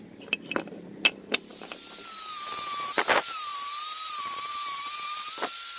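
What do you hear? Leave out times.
Angle grinder fitted with a sanding pad, running against wooden knife-handle scales.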